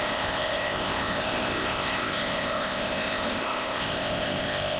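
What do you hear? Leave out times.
Steady whirring, hissing sound from an interactive sound installation with a motorised textile automaton: a low hum under an even hiss.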